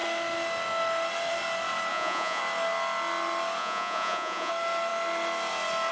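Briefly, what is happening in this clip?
Donaris swing blade sawmill's circular blade running and cutting along a pine log: a loud, steady whine over the noise of the cut.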